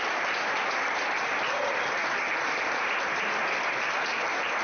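Conference audience applauding steadily, a dense wash of hand claps welcoming the introduced speaker.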